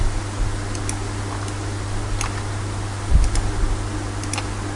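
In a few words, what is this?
computer mouse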